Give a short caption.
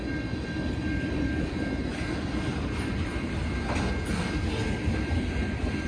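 Freight cars of a CN manifest train rolling past: a steady rumble of steel wheels on rail, broken by irregular clicks and clunks as the wheels cross rail joints, with a thin steady high tone over it.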